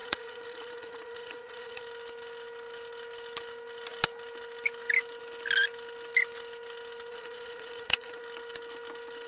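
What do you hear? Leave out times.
Sped-up handling of raw chicken thighs and butter in a glass baking dish: sparse, short, wet clicks and squeaks as fingers work the skin, over a steady faint hum.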